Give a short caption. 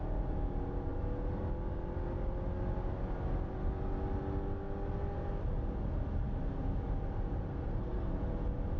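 Car engine under hard acceleration, heard from inside the cabin. Its pitch climbs and falls back at each automatic upshift as the car pulls from about 12 km/h to nearly 190 km/h. The rises grow longer and flatter in the higher gears.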